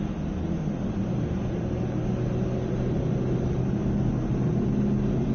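Road and engine noise inside a Mazda's cabin at motorway speed. A low steady engine drone sets in about a second in and holds.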